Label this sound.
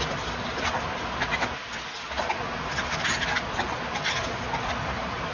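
paper handling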